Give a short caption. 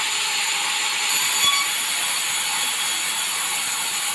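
Band sawmill running, its blade sawing bengkirai hardwood, with a steady mechanical din.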